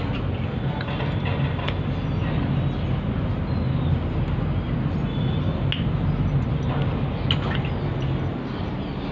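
A few light clicks and taps from a small plastic dropper bottle of medicine being opened and handled, over a steady low background hum.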